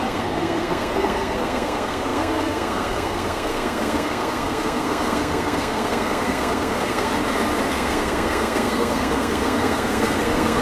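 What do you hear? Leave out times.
Passenger train departing, its coaches rolling past at close range with a steady, loud noise of steel wheels running on the rails.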